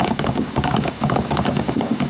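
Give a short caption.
Typing on a Varmilo Minilo75 mechanical keyboard with Kailh Prestige silent (dampened, low-noise) switches.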